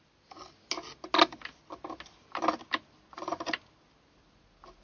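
Steel spanner clicking and clinking against the steel nuts of a lathe lead screw coupling as they are tightened: a run of light metallic clicks, irregularly spaced, in small clusters.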